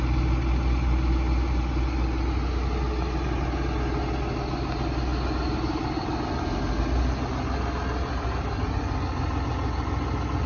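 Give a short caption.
John Deere 7530 Premium tractor's six-cylinder diesel engine idling steadily.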